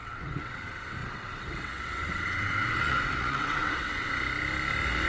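Honda CBX 250 Twister's single-cylinder four-stroke engine running under the rider, revs rising as the bike picks up speed from about one and a half seconds in.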